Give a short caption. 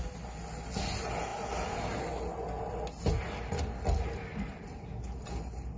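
Water rushing out through a water heater's brass drain valve, opened with a screwdriver, into a garden hose as the tank is flushed.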